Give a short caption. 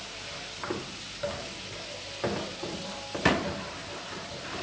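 Food frying in plenty of oil in a frying pan, a steady sizzle, stirred with a wooden spatula that scrapes and knocks against the pan.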